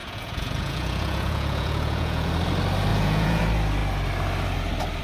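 John Deere 5036 D tractor's three-cylinder diesel engine running under load as it pulls a trailer heaped with soil, getting louder about half a second in and loudest just past the middle as it drives close by.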